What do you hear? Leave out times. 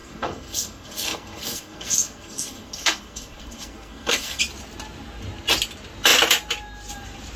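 Scattered taps, knocks and rustles of hands working black adhesive tape along the wooden edge of a large picture frame.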